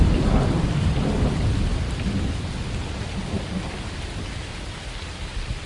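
Thunder rumbling over steady rain, loudest at the start and slowly dying away.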